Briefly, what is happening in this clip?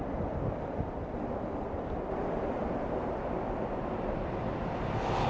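Wind rumbling on the microphone.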